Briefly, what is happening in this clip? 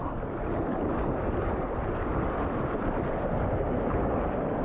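Strong wind blowing across the microphone: a loud, steady, buffeting rumble.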